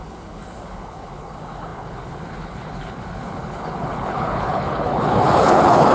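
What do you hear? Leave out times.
A vehicle passes by.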